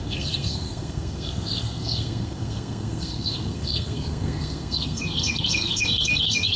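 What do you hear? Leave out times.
Northern cardinal singing.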